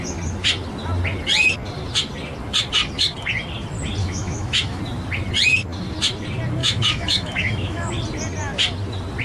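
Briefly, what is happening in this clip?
Birds giving short, sharp calls over and over, often two or three in quick succession, above a steady low background rumble.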